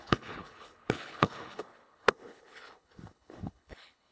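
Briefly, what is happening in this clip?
Basketballs bouncing on a concrete floor and striking the hoop: an irregular run of sharp bangs, each echoing briefly in a large, bare, metal-walled room.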